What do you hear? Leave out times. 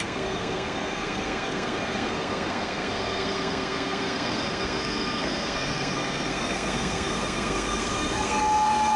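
EU160 (Newag Griffin) electric locomotive drawing a passenger train slowly into a station: a steady hum that grows slowly louder as it nears.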